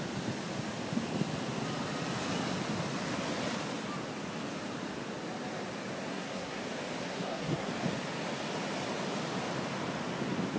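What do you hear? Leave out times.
Waves breaking and washing up on a sandy shore in strong wind, a steady rush of surf with wind buffeting the microphone in low gusts.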